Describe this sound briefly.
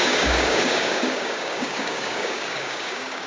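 Surf on a beach: an even hiss of waves washing ashore that fades out gradually.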